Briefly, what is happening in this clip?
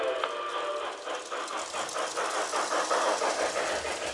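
Lionel 726 Berkshire O-gauge locomotive's built-in steam sound system.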